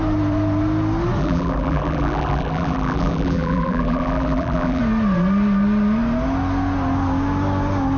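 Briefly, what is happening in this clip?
Turbocharged 1JZ straight-six of a Toyota Chaser drift car, heard from inside the cabin while drifting.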